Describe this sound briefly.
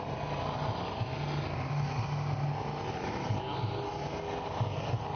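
A motor running steadily with a continuous hum.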